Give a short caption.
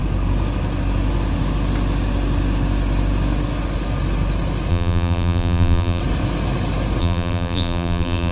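Diesel engines of a backhoe loader and tractors running steadily at a worksite.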